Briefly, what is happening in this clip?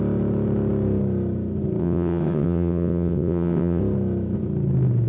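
Cobra Mustang's V8 heard from inside the cabin while driving slowly.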